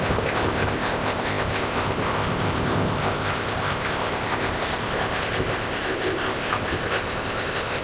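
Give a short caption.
Wind buffeting the microphone.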